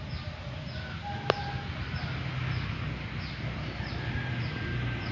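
A bird calling in the background: a short, high, falling note repeated about every two-thirds of a second, over a low rumble. One sharp click comes about one and a half seconds in.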